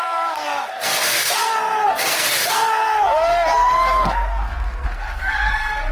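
Several people laughing and shrieking loudly in high, wavering voices, with two short bursts of hissing noise about a half and two seconds in.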